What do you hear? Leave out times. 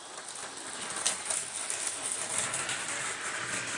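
Model train running on the layout track: a steady whirring hiss with a few faint clicks.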